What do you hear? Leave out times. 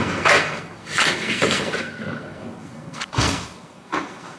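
Rustling and scraping, broken by many sharp knocks and clicks, irregular throughout.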